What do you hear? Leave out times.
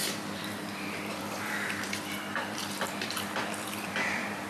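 Fingers mixing and squeezing rice on a steel plate.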